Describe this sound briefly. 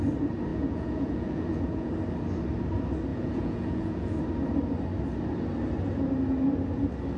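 Siemens S70 light-rail train running between stations, heard from on board: rail and running-gear rumble under an electric motor whine.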